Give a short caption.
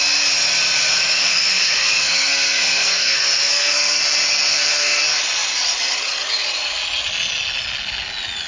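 Angle grinder with a thin cut-off disc, about a millimetre thick, cutting a slot into a metal rod clamped in a vise. It comes up to speed at once and runs loud and steady under load.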